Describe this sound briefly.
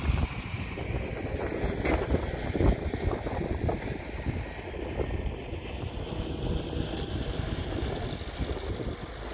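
Case 580L backhoe loader's diesel engine running as the machine pushes and levels dirt, a continuous rumble with uneven surges.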